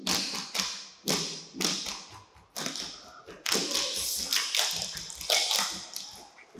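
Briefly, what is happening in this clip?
Saman dance body percussion: a row of kneeling dancers clapping their hands and slapping their chests in tight unison, in rhythmic phrases separated by brief pauses.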